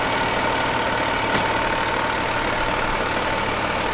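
Fire engine's engine running steadily at the pump panel, with a steady hum over it and a single short click about one and a half seconds in.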